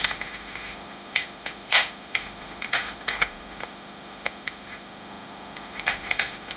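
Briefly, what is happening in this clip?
Irregular small clicks and taps of hard plastic as fingers handle and press together the halves of a 1/72 scale plastic model helicopter fuselage.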